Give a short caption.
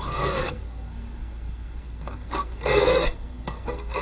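Bar-shaped sharpening stone rubbed back and forth along the wet blade of a new rubber-tapping knife, shaping and honing its edge.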